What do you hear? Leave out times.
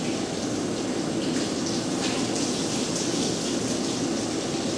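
Self-service dog-wash station running with a steady motor drone, and water from its hand sprayer hissing and splashing over a wet dog in the stainless steel tub.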